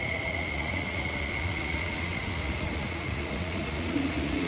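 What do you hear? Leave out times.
MTR East Rail Line electric multiple unit pulling out of an underground platform.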